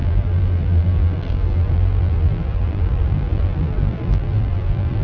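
Steady low drone of engine and tyre noise inside the cabin of a Honda Fit cruising on a paved road.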